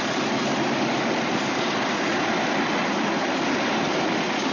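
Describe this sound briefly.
A long passenger train hauled by a CC 204 diesel-electric locomotive passes at close range, its carriages' wheels running steadily and loudly on the rails.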